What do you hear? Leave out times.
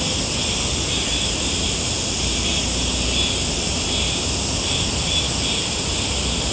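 A steady summer chorus of insects, several high-pitched trilling voices layered together, one of them pulsing rapidly, with a low steady rumble beneath.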